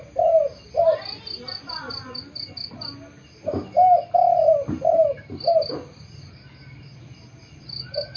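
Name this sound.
dove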